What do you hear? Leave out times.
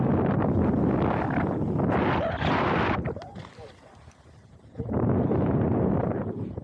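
Skis sliding and scraping over packed snow, with wind rushing over the camera microphone. The noise comes in several long surges with quieter dips between them, as each turn bites into the snow.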